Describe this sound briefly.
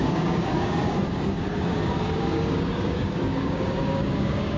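Interior of a Copenhagen Metro driverless train: a steady rumble while it stands at an underground platform.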